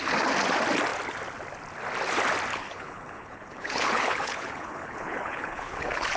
Kritzendorf, Danube - Donauwellen in Kritzendorf (schuettelgrat)
Wenn die Schiffe kommen, ist es mit der Sonntagsruhe vorbei. Und das ist gut so, denken sich die Kieselsteine
derweil die Uferpflanzen von den Wellen überwältigt werden.
(rp)
Klosterneuburg, Austria, 18 October 2009, 14:30